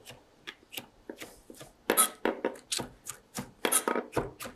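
Chef's knife chopping skinned tomato petals for concasse on a cutting board: a few light taps at first, then from about two seconds in a steady run of sharp knife strokes on the board, about three to four a second.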